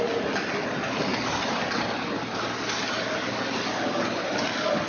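Youth ice hockey play in an echoing indoor rink: a steady scraping of skates on the ice, a few sharp clacks of sticks and puck, and spectators calling out now and then.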